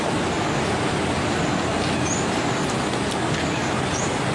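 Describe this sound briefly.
Steady outdoor background noise, an even hiss and rumble.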